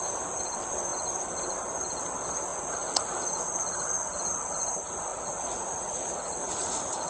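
Steady, high-pitched chorus of night-singing insects, with one brief click a little under three seconds in.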